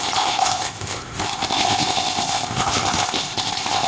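Dice dropped into a faux-leather dice cup with a velvet lining, landing with a couple of clicks, then shaken in the cup with a quick run of quiet rattling clicks.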